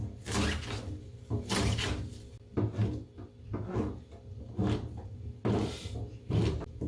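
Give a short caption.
Kitchen knife chopping on a plastic cutting board through perilla leaves, onion and tofu.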